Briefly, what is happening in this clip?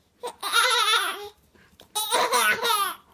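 A baby laughing in three high-pitched, gleeful bursts while a German Shepherd nuzzles it.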